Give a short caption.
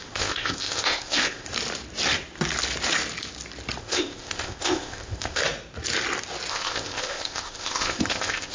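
Hands squeezing and stretching a large mass of sticky slime studded with small beads, giving runs of wet crackling, popping and tearing sounds.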